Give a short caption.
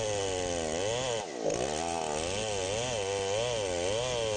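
STIHL 070 two-stroke chainsaw at full throttle, ripping lengthwise along a coconut log. Its engine pitch wavers up and down continuously as the chain loads and frees in the cut.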